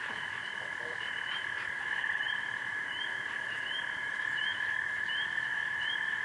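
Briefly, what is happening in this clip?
Night chorus of frogs calling from a swamp: a steady, continuous calling band.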